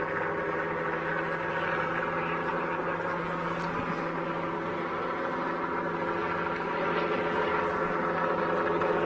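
Police helicopter hovering overhead, a steady engine-and-rotor drone with no break.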